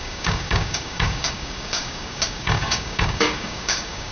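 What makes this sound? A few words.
ticks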